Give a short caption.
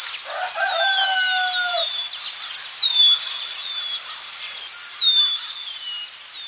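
Birds chirping over a steady high insect trill.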